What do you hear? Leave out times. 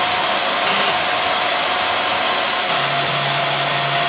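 3D printer running a print.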